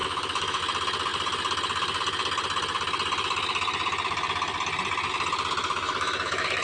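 Tractor's diesel engine running at a steady idle, an even, unbroken rhythmic clatter.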